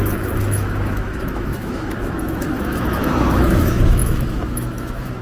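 A motor vehicle going by on the road: a low engine hum and tyre noise that swell to a peak about three and a half seconds in, then fade.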